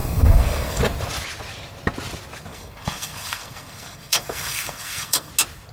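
Handling noises: a dull thump about half a second in, then scattered light knocks and a few sharp clicks, the sharpest about four seconds in.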